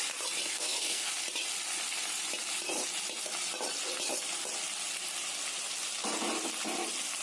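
Vegetables sizzling in hot oil in a kadai as sliced radish is added to frying onions and tomatoes, with a steady hiss and scattered knocks and clatter from the pan.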